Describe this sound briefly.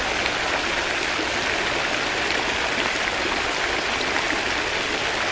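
Pond fountain jets splashing steadily into the water, an even rushing hiss.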